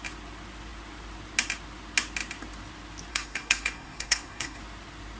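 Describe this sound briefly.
Control-panel buttons of an HP DeskJet 3070A printer clicking as they are pressed, in quick, uneven runs of presses. Someone is keying in trial button combinations to open the printer's hidden service menu.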